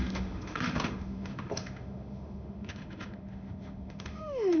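Light, scattered clicks and clatter of small plastic Lego pieces being handled and poked with a stick in a small plastic tub. Near the end a voice slides down in pitch, the loudest sound.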